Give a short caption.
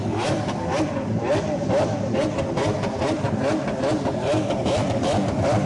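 Lamborghini Aventador LP700-4's V12 engine being revved with quick throttle blips, the pitch rising sharply each time.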